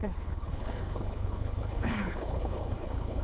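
Single-cylinder engine of a KTM 390 Adventure motorcycle running steadily on a rocky downhill dirt track, with wind and riding noise over it.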